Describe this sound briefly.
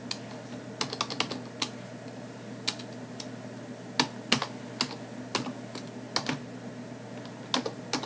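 Typing on a computer keyboard.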